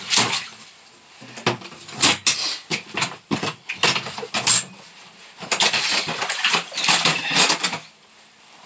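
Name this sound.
ice auger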